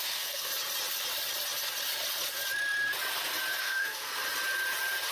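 Small bench belt grinder running with a steel bolt pressed against the abrasive belt: a steady grinding hiss, with a faint high whine coming and going in the second half.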